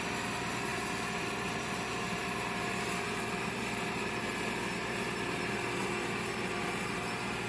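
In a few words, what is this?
turbine engine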